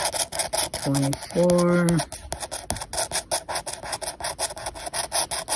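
A scratch-off lottery ticket being scratched with a small hard tool, a fast run of short rubbing scrapes across the card. Twice a short low hum that steps up in pitch sounds over the scraping.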